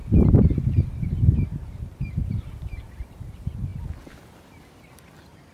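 Bird repeating a short high chirp about three times a second, over a low irregular rumble that is loudest near the start and dies away about three and a half seconds in.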